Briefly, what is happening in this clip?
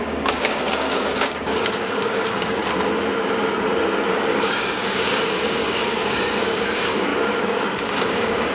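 Vimek 404 T8 compact harvester at work.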